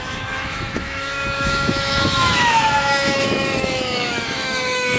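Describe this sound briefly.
Electric radio-controlled model airplane's motor and propeller whining steadily in the air.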